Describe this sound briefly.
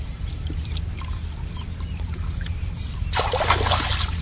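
Water splashing and trickling in short swishes as a wet cast net is lifted and gathered in shallow river water.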